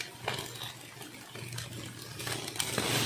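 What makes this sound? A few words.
sizzling fish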